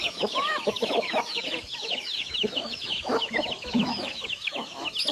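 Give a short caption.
Domestic hens clucking among a brood of chicks that peep continuously: many short, high peeps overlap without a break, with the hens' lower clucks scattered through them.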